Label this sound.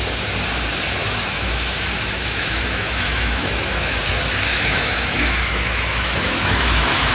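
pouring water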